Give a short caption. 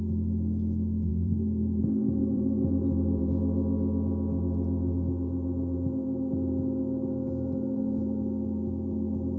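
Gong played continuously: a sustained, dense wash of deep steady tones and overtones.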